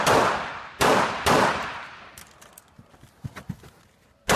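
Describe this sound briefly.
Pistol shots fired during a competition stage.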